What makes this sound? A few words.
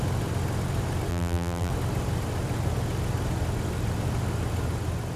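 engine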